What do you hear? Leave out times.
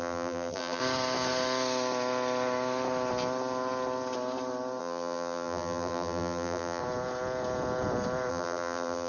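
Briggs & Stratton 550-series lawn mower engine running steadily at a constant speed while mowing at a distance.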